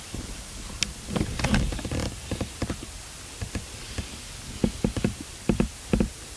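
A cat making irregular soft clicks and crackles, a few a second, which the owner calls a nice sound.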